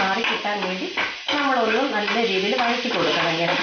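A spoon stirring and scraping through sizzling shallots, tomato and chilli in a non-stick frying pan, with clicks of the spoon on the pan. A wavering pitched tone runs under it, breaking off briefly about one and a half seconds in.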